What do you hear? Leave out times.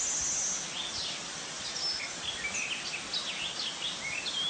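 Several birds chirping and calling over a steady hiss of background noise. Long high trills come in three stretches.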